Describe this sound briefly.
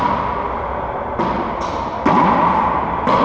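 Racquetball rally: the hollow rubber ball is struck by racquets and smacks off the walls and floor of the enclosed court, a string of sharp hits at uneven gaps, each ringing briefly in the court's echo.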